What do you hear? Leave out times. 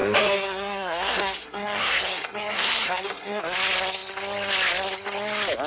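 Arctic Cat 450 XC ATV engine being revved hard again and again as it is ridden through deep snow, its pitch climbing and falling with each burst of throttle.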